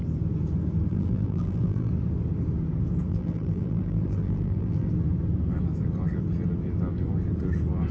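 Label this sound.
airliner cabin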